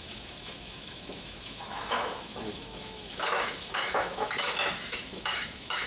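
Garlic frying in butter in a hot stainless steel skillet, sizzling steadily. From about three and a half seconds in, a quick run of sharp scrapes and clicks from a utensil.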